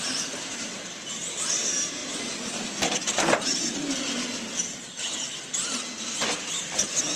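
Radio-controlled monster trucks racing on a concrete track, giving a dense high-pitched buzz and hiss of motors and tyres. Several sharp knocks come through it, and the sound cuts off abruptly near the end.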